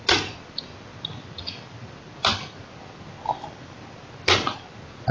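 Scattered keystrokes on a computer keyboard: a few sharp clicks about two seconds apart, with fainter taps between them.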